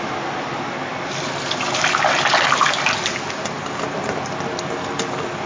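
Water running or splashing over a steady background hum, swelling louder for a couple of seconds, with a few sharp clicks near the end.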